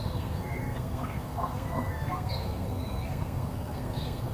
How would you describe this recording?
Recorriendo el Camino de Hueso, desde los límites rurales de Mercedes hasta la Ruta Nacional 5